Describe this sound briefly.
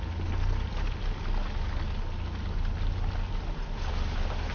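Off-road 4x4 vehicle driving slowly over a rough trail: a steady low engine and drivetrain rumble with road noise, and a few sharp knocks from the truck bouncing over rocks.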